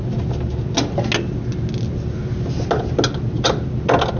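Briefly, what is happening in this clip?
Phillips screwdriver unthreading metal screws from a washer's plastic tub bracket: irregular clicks and ticks of the tool, screws and parts being handled.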